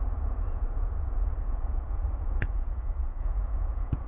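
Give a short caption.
Airbus A330-300 jet engines at takeoff power: a steady deep rumble with a broad hiss above it that slowly fades as the airliner rolls, lifts off and climbs away.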